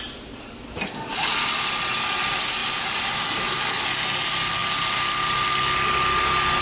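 Richpeace CNC pattern sewing machine starting up: a click about a second in, then a steady mechanical whirr with a constant high whine as it runs.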